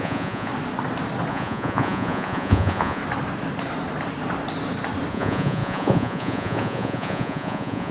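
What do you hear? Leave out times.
Table tennis ball clicking off rackets and bouncing on the table during a rally, a run of short sharp ticks with some hall echo.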